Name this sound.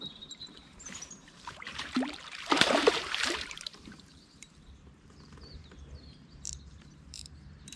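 water splash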